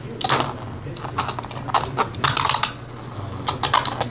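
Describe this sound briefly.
Irregular sharp clicks and taps of a metal utility knife being handled and set down on a tabletop, with a steady low hum underneath.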